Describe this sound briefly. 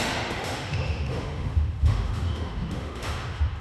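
Badminton doubles rally on a wooden indoor court.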